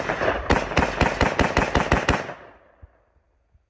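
AR-style rifle fired about ten times: a single shot, then after a short pause a quick string of nine shots at about four to five a second, the last one about two seconds in.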